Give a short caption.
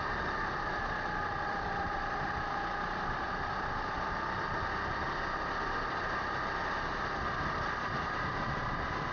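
Racing kart engine running at speed, heard onboard, its pitch easing down and back up slowly through the corners.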